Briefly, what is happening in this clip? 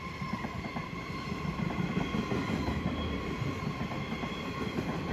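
A long train of empty freight flat wagons rolling past: steady rumble and clatter of the wheels over the rails, with a steady high-pitched whine running through it.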